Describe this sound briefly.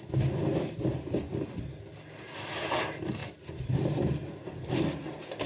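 Foam-soaked sponges loaded with soapy cleaner squeezed and wrung by gloved hands, giving repeated wet squelches and crackling foam in irregular bursts.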